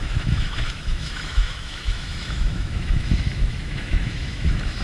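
Wind gusting across the microphone in uneven low rumbles, over a soft steady wash of small waves lapping the shore.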